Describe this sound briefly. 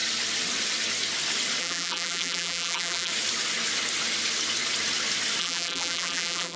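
Water spraying steadily from a handheld shower head in a hissing rush.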